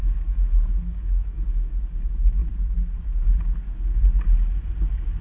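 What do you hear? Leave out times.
Mitsubishi Pajero Sport driving on a rough forest dirt track: a loud, uneven low rumble of the vehicle, picked up by a camera mounted outside on its door.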